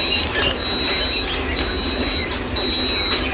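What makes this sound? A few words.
beep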